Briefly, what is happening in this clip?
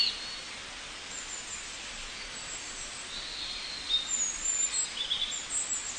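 Small birds chirping and twittering faintly, in many short high-pitched calls and quick trills scattered throughout.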